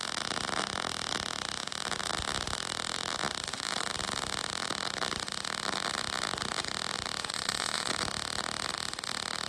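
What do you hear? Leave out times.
MIG welding arc from a YesWelder MIG-250 Pro running on 3/8-inch scrap plate at 22 volts and 7.3 meters per minute wire feed, with a steady crackle.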